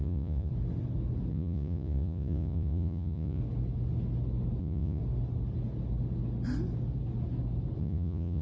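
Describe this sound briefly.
Steady low hum and rumble of room noise.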